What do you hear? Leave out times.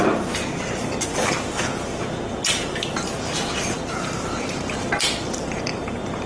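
Wooden spoon and chopsticks knocking against a ceramic bowl and a stainless steel pot, a dozen or so sharp separate clinks.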